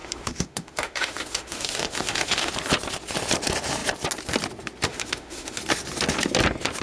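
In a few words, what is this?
paper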